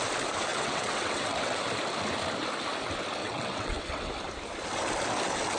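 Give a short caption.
Shallow wadi stream of rainwater rushing and splashing over rock slabs and small cascades.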